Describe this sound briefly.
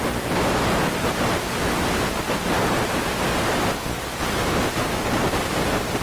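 Loud steady rushing noise of air over a camera on board a Multiplex EasyStar 2 RC plane in flight, with a low steady drone underneath from its electric motor and propeller.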